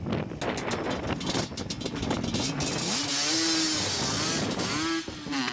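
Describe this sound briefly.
ATV engines running, with wind rushing over the microphone.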